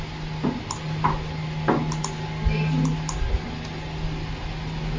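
Several scattered computer mouse clicks, faint and sharp, over a steady low hum.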